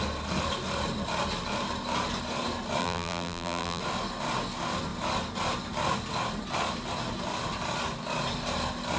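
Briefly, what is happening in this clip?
Manual chain hoist worked by hand, its chain rattling and clicking rapidly through the block as it lowers an engine.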